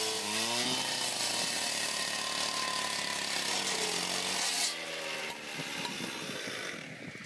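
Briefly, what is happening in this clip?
Two-stroke concrete cut-off saw cutting through masonry with its abrasive blade. The engine pitch sags and recovers a few times under the load of the cut.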